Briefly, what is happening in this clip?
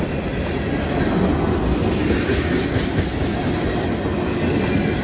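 A Union Pacific mixed freight train's cars rolling past close by: a steady, loud rumble of steel wheels on the rails.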